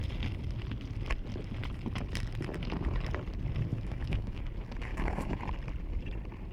Wyspa Sobieszewska, Gdańsk, Poland - Mrowisko
Mrowisko / Stołówka Drogowiec - mikrofony kontaktowe.
15 August 2015, ~15:00